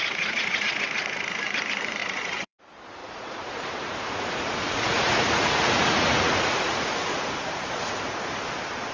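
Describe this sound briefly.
Small birds chirping and calling.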